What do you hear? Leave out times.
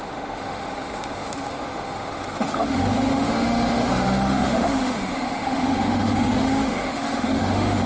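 GAZ Sobol 4x4 van's engine revving under load as the wheels churn in deep mud, the van high-centred on its axles.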